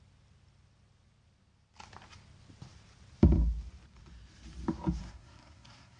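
A hardcover picture book being handled close to the microphone: quiet at first, then paper rustling from about two seconds in, a heavy thump a little later and two smaller bumps about a second and a half after that.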